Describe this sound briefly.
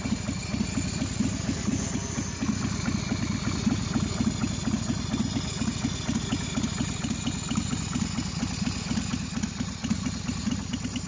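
Big Bear Choppers Athena's V-twin engine idling steadily through twin BSL exhaust pipes, with an even, pulsing exhaust beat.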